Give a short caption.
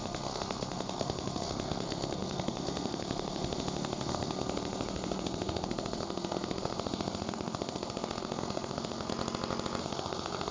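1950s Power Products AV-47 two-stroke lawn mower engine running steadily, with a fast, even firing rhythm.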